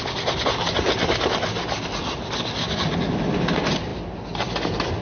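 Stiff shoe brush buffing a polished leather shoe, a quick run of rasping back-and-forth strokes that thins out and quietens about three and a half seconds in.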